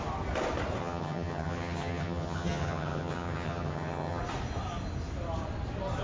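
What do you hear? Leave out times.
Hands handling a cardboard trading-card box.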